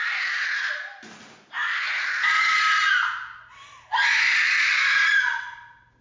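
A woman screaming and wailing in anguish: three long, loud cries, the last trailing off about a second before the end.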